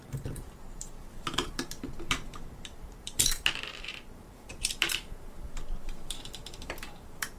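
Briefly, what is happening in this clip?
Irregular clicks, snaps and clinks of hard plastic and metal action-figure parts being fitted and handled, armor pieces snapping onto a metal-frame mecha figure.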